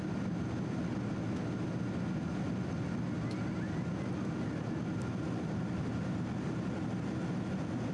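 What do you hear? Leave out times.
Steady cabin noise of a Boeing 767-300 jetliner in flight, heard inside the cabin by the wing: a constant low rush of airflow and turbofan drone with a faint, steady high engine whine.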